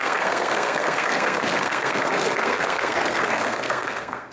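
An audience applauding, with many hands clapping at once; the applause dies away near the end.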